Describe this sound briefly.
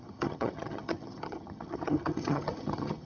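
Plastic trim clips popping and a plastic hatch trim panel clicking and knocking as it is pried and pulled free: a string of irregular sharp clicks.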